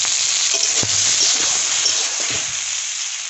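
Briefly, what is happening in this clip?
Pointed gourd pieces sizzling in hot mustard oil in a metal wok, with a metal spatula scraping and clicking against the pan as they are stirred.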